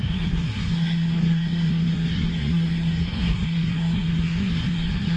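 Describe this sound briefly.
Experimental noise drone: a loud, steady low hum under a dense wash of hiss, with no beat or breaks.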